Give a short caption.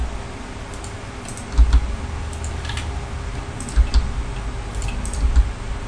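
Sparse computer mouse and keyboard clicks at a desk.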